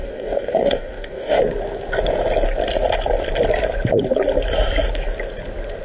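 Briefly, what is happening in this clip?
Underwater water noise heard through a camera housing as a diver swims.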